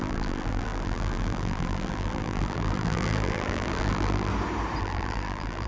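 Cars driving past on the street, engine and tyre noise. One passes close about two and a half to three and a half seconds in, where the sound peaks, then fades as it drives away.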